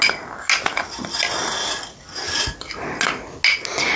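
Metal spoon scraping and tapping against small glass bowls as sugar is spooned out: a series of short sharp clinks, some in quick pairs, with soft scraping between them.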